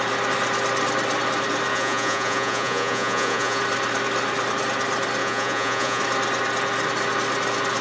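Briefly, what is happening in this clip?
Metal lathe running steadily with its chuck turning, milling a 1/4-inch keyway into a 1-inch shaft clamped on a tool-post jig. It is a constant hum with several steady pitched tones.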